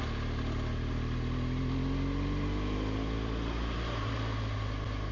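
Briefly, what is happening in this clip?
BMW R1200GS boxer-twin motorcycle engine under way, its pitch rising and falling as the throttle is rolled on and off and gears are changed.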